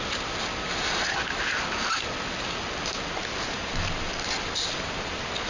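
Hands handling a clear plastic CD jewel case and lifting out its paper cover insert: faint scattered clicks and paper rustles. The sharpest click comes about one and a half seconds in, and a soft knock comes about three and a half seconds in.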